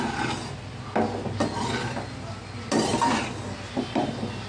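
A metal spoon scraping and clinking against a metal kadai as fried rice is stirred and tossed, in a series of irregular strokes.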